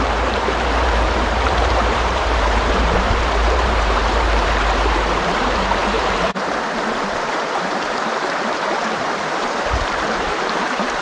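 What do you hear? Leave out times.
Shallow river running over a stony riffle.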